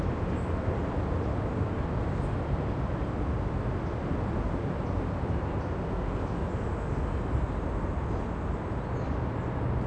Medellin City Atmosphere Stereo
Ambience o atmosphere from Medellin with cars passing by and the city-noise Stereo. Recorded with Zoom H3-VR.
Atmosphere, City-Sound, Urban, Ambience, City-Noise